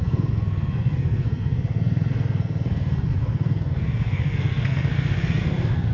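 Motorcycle engine running steadily, heard from the rider's own bike among other motorcycles in traffic. A rushing hiss swells for about two seconds midway.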